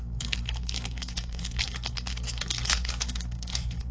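Foil wrapper of a 2020 Topps Inception trading-card pack crinkling and tearing as it is opened by hand, a rapid crackle starting about half a second in.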